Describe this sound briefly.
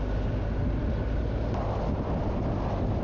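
Motorcycle engine running at a steady cruise, with wind buffeting the microphone while riding.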